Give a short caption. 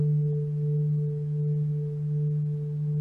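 Large bronze bowl bell ringing on after a single strike: a strong low tone with a fainter higher tone above it, slowly fading, its loudness pulsing with a slow regular waver.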